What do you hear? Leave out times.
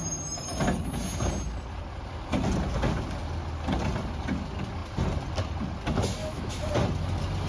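Garbage truck running.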